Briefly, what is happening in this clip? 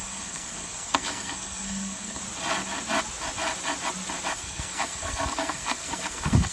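A metal chisel blade scraping and clicking along the wooden edge of a veneered tabletop in a rapid series of small clicks.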